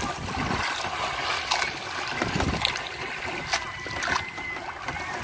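Sea water lapping and splashing against the side of a small wooden boat, with a few light knocks.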